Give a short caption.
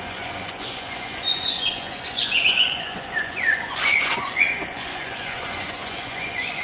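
Forest ambience.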